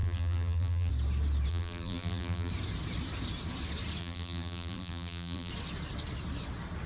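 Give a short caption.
A large flock of small birds on overhead wires and in flight chirping together.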